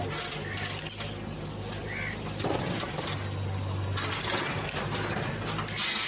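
JCB backhoe loader's diesel engine running steadily while its bucket pushes over a brick boundary wall, with masonry crumbling and breaking. Near the end comes a loud rush of falling bricks and rubble as the wall section comes down.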